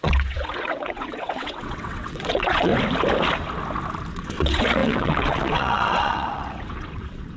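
Stand-up paddleboard paddle strokes: the blade digging into the lake water with splashing and dripping, two main strokes about two seconds apart, and a thump right at the start.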